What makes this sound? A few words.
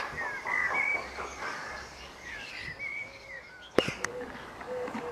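bird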